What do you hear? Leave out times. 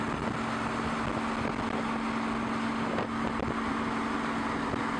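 Lamborghini Gallardo V10 with a straight-piped LNB exhaust droning at a steady freeway cruise, paced from an adjacent car.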